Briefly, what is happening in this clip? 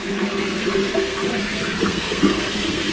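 Water running steadily from a bathroom tap.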